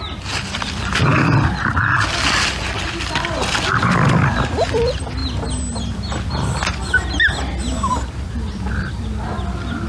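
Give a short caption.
Dogs play-fighting: growling and snarling in rough bursts as they wrestle.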